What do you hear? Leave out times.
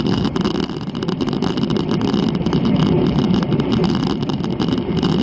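Steady ride noise of a road bike climbing on asphalt, heard through a handlebar-mounted action camera.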